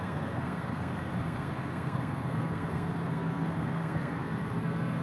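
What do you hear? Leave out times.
SANY crawler excavator's diesel engine running steadily with a constant low hum.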